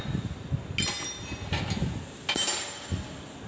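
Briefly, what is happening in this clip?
Steel tools and die parts clinking against the steel blocks of a press trimming die.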